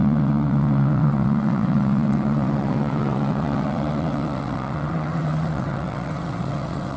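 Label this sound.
truck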